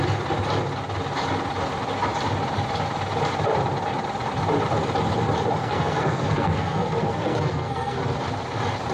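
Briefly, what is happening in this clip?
Caterpillar 936F wheel loader's diesel engine working under load as it pushes a broken-down tanker truck along a dirt road.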